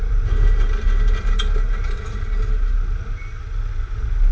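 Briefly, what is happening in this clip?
Wind buffeting a camera mounted low on the side of a lowered Mk3 VW Golf as it drives along, under steady tyre and road noise.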